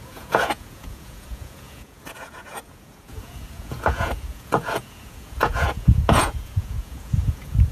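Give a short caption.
Chef's knife cutting a tomato on a wooden cutting board.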